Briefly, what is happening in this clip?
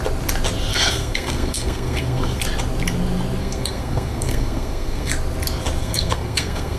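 A child chewing and crunching raw cucumber slices, with many small, irregular crunching clicks; faint.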